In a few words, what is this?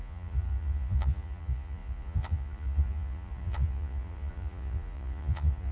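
clicks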